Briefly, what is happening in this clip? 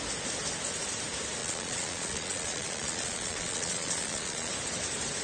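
Steady rushing-water noise from heavy rain and muddy floodwater running down a stony channel.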